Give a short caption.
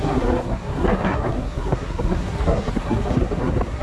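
Wind rushing and buffeting over the microphone of a moving motorcycle, with the bike's engine running steadily underneath.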